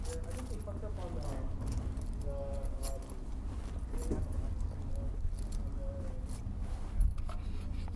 Sound effects > Objects / House appliances
Junkyard Foley and FX Percs (Metal, Clanks, Scrapes, Bangs, Scrap, and Machines) 175
Ambience, Bash, Clank, dumpster, Foley, garbage, Junk, Metallic, Percussion, Robot, Smash, tube